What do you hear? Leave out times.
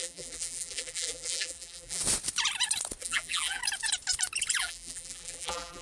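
Plastic wrapping film crinkling, squeaking and tearing as it is pulled off a cordless wet-dry vacuum's roller head, with clicks of plastic parts being handled.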